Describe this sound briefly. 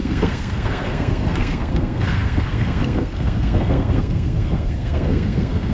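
Mountain bike descending a rocky dirt trail at speed: steady wind noise buffeting the camera microphone over the tyres running on dirt and stones, with scattered clatters from the bike and loose rocks.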